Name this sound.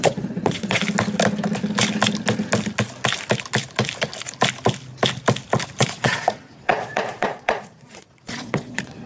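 chainsaw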